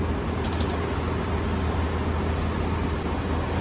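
A quick run of three or four sharp computer clicks about a second in, with a single click right at the start, over a steady low hum and hiss of room tone.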